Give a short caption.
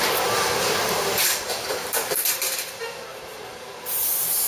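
Sharp clicks and rustles of hands and pins working in hair.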